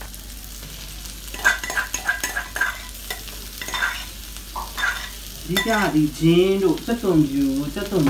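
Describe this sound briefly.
Sliced onions and garlic sizzling in oil in an aluminium wok while a metal ladle stirs and scrapes the pan with frequent clicks.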